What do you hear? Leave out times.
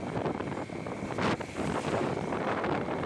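Wind buffeting the microphone on a small-displacement motorcycle moving at road speed on a rain-wet road, with the engine and tyres running underneath.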